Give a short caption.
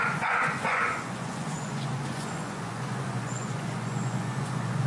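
Dog barking in quick runs of about three sharp barks.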